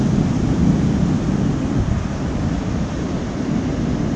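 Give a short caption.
Surf breaking and washing over a rocky, sandy shore, with wind buffeting the microphone.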